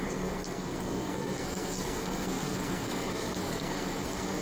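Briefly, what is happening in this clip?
Onion pakoda batter frying in hot oil in a stainless steel pan: a steady sizzle with scattered small crackles.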